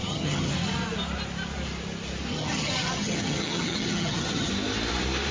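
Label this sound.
vehicle engine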